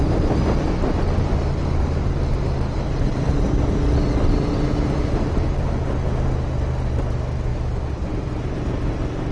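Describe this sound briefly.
Royal Enfield Interceptor 650's parallel-twin engine running at a cruising pace, its note rising and falling a little with the throttle, under wind noise on the microphone.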